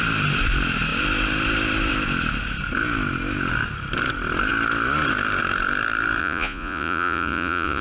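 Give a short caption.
Dirt bike engine revving up and falling back over and over as the rider accelerates and shifts around a motocross track, heard from a helmet camera with a steady rush of wind.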